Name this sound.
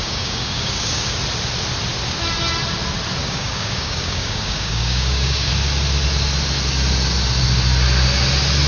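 train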